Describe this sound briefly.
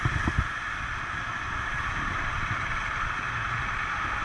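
ATV (quad bike) engine running at low cruising speed, with frequent short low knocks from the bumps of the ride.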